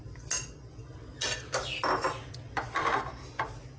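Kitchenware clatter as the last of the raita is emptied from a plastic bowl into a glass baking dish: a sharp click about half a second in, then a few clusters of knocks and scrapes of bowl and utensil against the dish.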